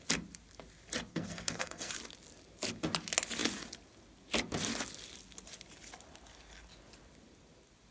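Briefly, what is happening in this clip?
Hands kneading and pressing a large lump of glossy slime.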